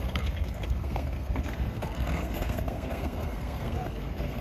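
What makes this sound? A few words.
street traffic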